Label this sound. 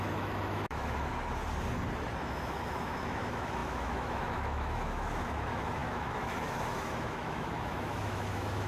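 diesel railcar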